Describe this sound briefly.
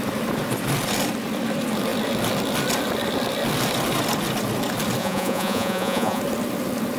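Steady riding noise of a bicycle on paved paths, heard close from a camera on the handlebars.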